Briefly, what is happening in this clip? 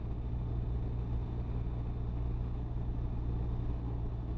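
BMW R1200RT's boxer twin engine running at road speed under wind and road noise.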